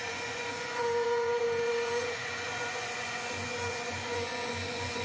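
CNC router spindle whining steadily while carving teak, over a low throb that pulses a few times a second. About half a second in, the whine grows louder and higher for just over a second as the bit cuts harder, then settles back.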